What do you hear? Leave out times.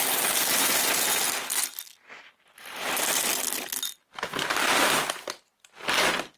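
Cornflakes poured into a bowl.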